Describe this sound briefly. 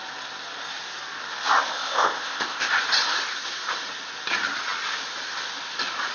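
Chicken pieces frying in hot oil in a non-stick pan, a steady sizzle.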